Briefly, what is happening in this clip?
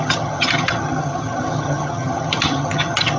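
Computer keyboard being typed on in two short bursts of key clicks.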